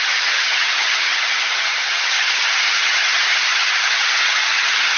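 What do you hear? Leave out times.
Sea surf washing onto a sandy beach as a steady hiss of water, with no separate wave crashes standing out.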